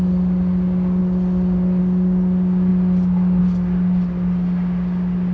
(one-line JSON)
{"title": "berlin, grenzallee: gerüstbauunternehmen - A100 - bauabschnitt 16 / federal motorway 100 - construction section 16: scaffolding company", "date": "2013-07-19 14:13:00", "description": "construction works\nthe motorway will pass about 100 m east of this territory and will connect the existing motorway 100 about 100 m south of this place\nthe federal motorway 100 connects now the districts berlin mitte, charlottenburg-wilmersdorf, tempelhof-schöneberg and neukölln. the new section 16 shall link interchange neukölln with treptow and later with friedrichshain (section 17). the widening began in 2013 (originally planned for 2011) and shall be finished in 2017.\nsonic exploration of areas affected by the planned federal motorway a100, berlin.\njuly 19, 2013", "latitude": "52.47", "longitude": "13.46", "altitude": "35", "timezone": "Europe/Berlin"}